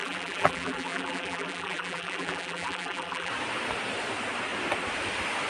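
Steady rushing of a distant waterfall falling into its plunge pool, with a sharp click about half a second in and a fainter one near the end.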